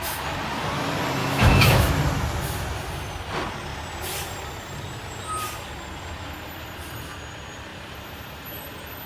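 Tri-axle dump truck tipping a load of soil, its diesel engine running steadily with the bed raised. Several short sharp hisses or knocks come through, the loudest about one and a half seconds in, and the sound eases off toward the end.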